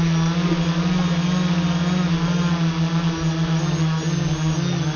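Steady low hum with faint, slowly wavering higher tones above it.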